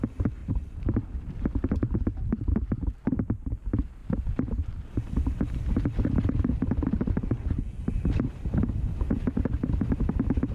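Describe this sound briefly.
Mountain bike riding over a dirt singletrack trail: a steady low rumble of tyres and wind on the microphone, with constant rattling knocks from the bike over the bumps.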